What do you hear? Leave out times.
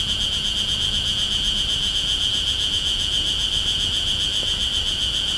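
Ezo spring cicadas (Terpnosia nigricosta) singing.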